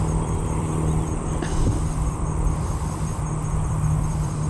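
Insects chirping steadily in tall grass, a high, evenly pulsing note, over a low rumble of wind on the microphone and a steady low hum. A single short click about one and a half seconds in.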